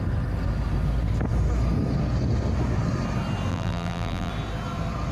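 Road traffic at an intersection: a city bus and a small Opel Corsa hatchback drive past, a steady rumble of engines and tyres. A faint high whine joins in about halfway through.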